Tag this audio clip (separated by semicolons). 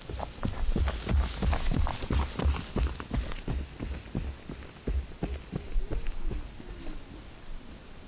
IN; RUNNING; WOODS